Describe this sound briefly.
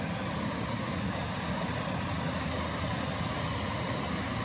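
Mountain creek water rushing over rock ledges in a small cascade, a steady dense rush that grows gradually louder as the cascade is approached.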